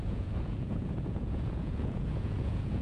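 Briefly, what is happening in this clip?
Wind rushing over the microphone of a camera on a moving vehicle: a loud, steady low rumble, with road noise mixed in.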